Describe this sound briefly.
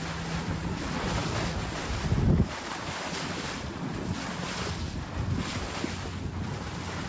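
Wind buffeting the microphone over the rush of water from a small boat running across open sea.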